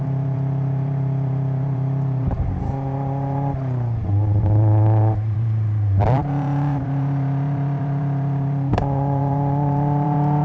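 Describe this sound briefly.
Exhaust note of a 1983 Toyota AE86 Sprinter Trueno, running an AE111 20-valve 4A-GE swap with individual throttle bodies through an RS Harada single-tail muffler, heard at the rear bumper while driving.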